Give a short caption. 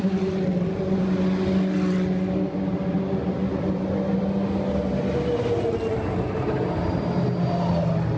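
Open-wheel racing car engines running at low revs as the cars roll slowly through the pit lane. The drone is steady, with small rises and falls in pitch.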